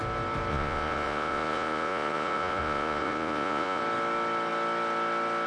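A 15 hp outboard motor running at a steady, even pitch, driving a small boat along at speed.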